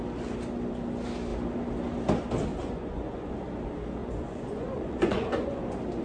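Two sharp knocks in a kitchen, about three seconds apart, each with a short ring after it, over a steady low hum.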